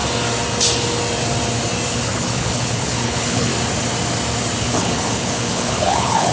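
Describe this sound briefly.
Busellato Jet C21 CNC router running with its drill head working.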